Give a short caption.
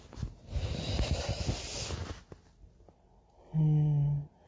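A long breathy exhale close to the microphone, with a few small clicks.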